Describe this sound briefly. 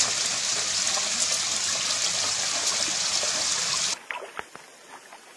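Shallow stream water trickling and running over stones, a steady hiss.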